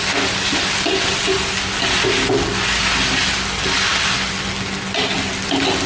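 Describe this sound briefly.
Shrimp fried rice sizzling in a wok while a metal spatula stirs and scrapes it, the steady sizzle broken by irregular scraping knocks of the spatula against the pan.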